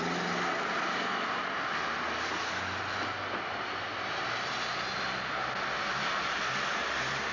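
City street traffic: trams and cars passing on the road, a steady mechanical drone with an engine hum underneath.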